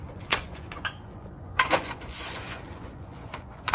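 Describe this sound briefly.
Metal stovepipe sections for a tent wood stove being slid and twisted together.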